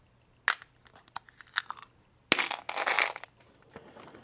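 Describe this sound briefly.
Handling noise from a green plastic bullet box and bullets.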